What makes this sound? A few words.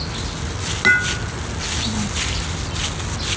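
spoon and bowl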